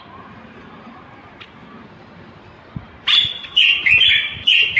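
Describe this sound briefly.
Common bulbul singing in three bouts of short phrases of quick whistled notes stepping up and down, with pauses between. A few sharp clicks fall in between.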